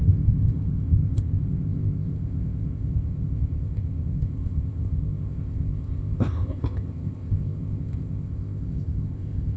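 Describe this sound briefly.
Jet airliner cabin noise on final approach: the steady low rumble of the engines and airflow, heard from a window seat over the wing. There is a faint thin whine, and a few light clicks.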